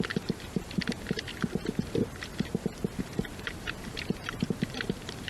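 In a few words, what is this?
underwater clicks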